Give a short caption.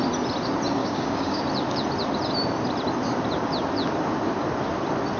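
Small birds twittering in quick, high chirps over a steady hiss of outdoor background noise.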